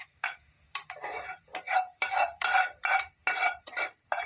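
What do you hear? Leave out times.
Chopped onions frying in a granite-coated pot while a spatula stirs them: a dense run of quick scraping strokes against the pot, some with a ringing note, after a short steady sizzle. Before that there are only a few light clicks.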